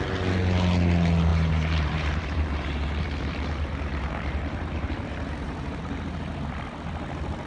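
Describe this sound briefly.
Pitts Special S2-A aerobatic biplane, its six-cylinder Lycoming engine and propeller at power on a low pass.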